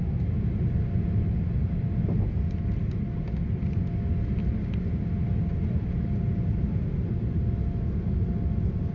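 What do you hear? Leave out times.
Cabin noise of a Boeing 787-8 at takeoff thrust, heard from a window seat beside the wing engine: a loud, steady low rumble of the engines and airflow with a faint steady tone above it, through liftoff and the first part of the climb.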